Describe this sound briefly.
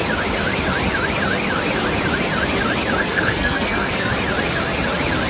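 Floodwater torrent rushing loudly down a street.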